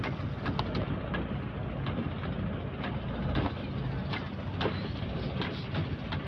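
Fishing boat's engine running steadily, with frequent irregular sharp clicks and knocks over it.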